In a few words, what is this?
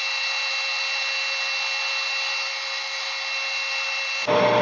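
metal lathe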